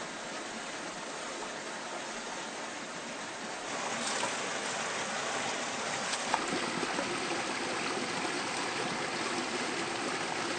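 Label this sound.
stream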